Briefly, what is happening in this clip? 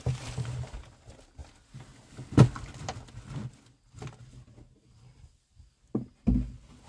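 Rustling of clothing and a canvas backpack, with knocks and thumps on wooden boards as the backpack is set down on a wooden ledge in a small dug-out earthen room.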